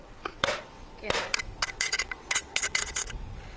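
Hands-held hammers striking a large block of ice over and over: a quick, uneven series of sharp knocks.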